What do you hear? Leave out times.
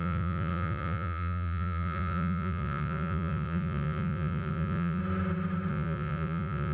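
Phantom quadcopter's motors and propellers, heard from the camera on board: a steady, loud buzzing hum with a high whine over it while it flies.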